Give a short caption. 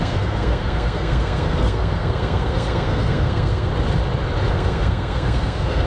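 Subway train in motion, heard from inside the front car: a steady, loud rumble of wheels on rails that holds level throughout as the train runs from the tunnel into a station.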